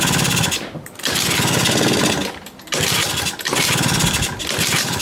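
Yamaha Jog moped's 50cc two-stroke engine being kick-started about five times in a row. Each kick spins the engine for about a second, but it does not keep running.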